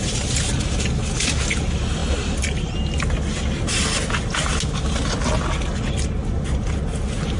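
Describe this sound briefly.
Steady low hum of a parked car's engine idling, heard from inside the cabin, with scattered short clicks and smacks of close-up chewing while eating a sub sandwich.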